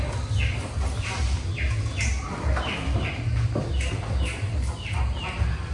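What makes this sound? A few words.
animal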